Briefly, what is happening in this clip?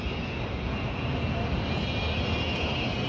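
Steady low rumble of distant engine noise.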